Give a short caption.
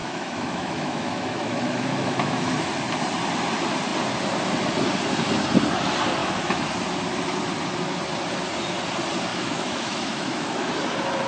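Busy road traffic: cars, vans, a lorry and double-decker buses going past, the noise swelling and easing as each vehicle passes.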